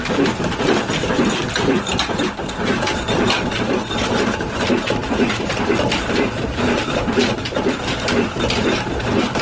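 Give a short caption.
Old diesel engine running steadily and driving belt-and-shaft machinery for a flour mill, with a loud, fast, even mechanical clatter.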